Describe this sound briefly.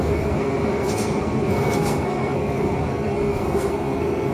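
Diesel express train running along the line, heard from inside the carriage: a steady engine hum and rolling noise.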